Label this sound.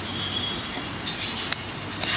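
construction machinery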